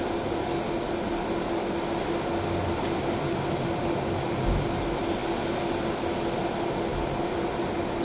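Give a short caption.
Small desktop laminator's roller motor running with a steady hum as a sheet feeds through the heated rollers.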